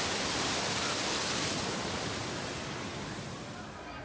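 Water rushing over a small rockwork waterfall, a steady hiss that slowly fades.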